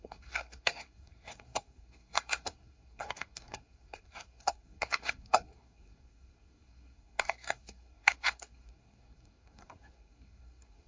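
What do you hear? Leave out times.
Metal spatula scraping cream makeup out of a plastic palette, in bursts of quick scrapes and clicks separated by quiet pauses.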